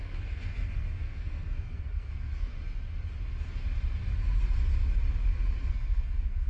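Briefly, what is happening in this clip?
Double-stack intermodal well cars of a freight train rolling past, their wheels clattering steadily over the rails.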